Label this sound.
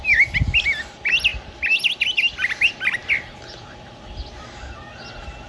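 songbird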